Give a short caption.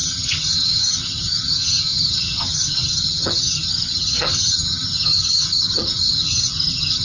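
Crickets chirping in repeated high, pulsed trills that swell several times, over a steady low rumble, with a few sharp light clicks from utensils and food on the dish.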